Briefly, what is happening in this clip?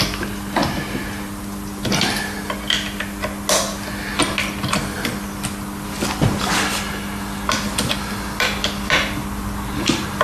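Scattered small metallic clicks and ticks of a rifle scope mount being seated and its claws wound in by hand, over a faint, steady low hum.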